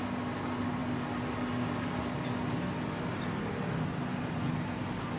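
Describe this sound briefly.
Steady roar of a gas wok burner and oil deep-frying chive cakes, under a constant low hum.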